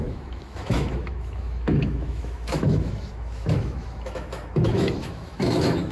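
Footsteps on wooden stairs and a loft floor: heavy, evenly spaced steps, about one a second.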